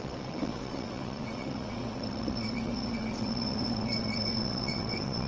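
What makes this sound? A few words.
train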